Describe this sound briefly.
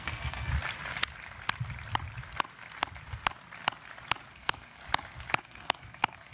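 Audience applause from a seated crowd.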